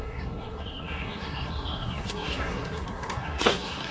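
Small birds chirping over a low, steady outdoor rumble, with a few sharp clicks from about a second in, the loudest one near the end.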